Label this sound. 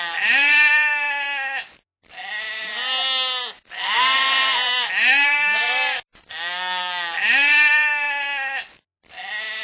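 audio loop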